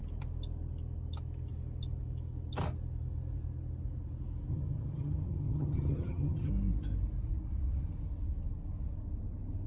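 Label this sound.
car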